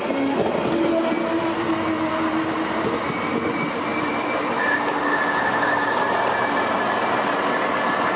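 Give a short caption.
Class 642 Desiro diesel railcar pulling away under power, its engine note and transmission whine slowly rising in pitch as it gathers speed.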